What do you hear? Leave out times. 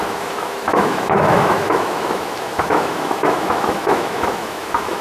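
Distant aerial firework shells bursting: a long string of sharp booms at irregular intervals, some in quick clusters, each trailing off in a short echo.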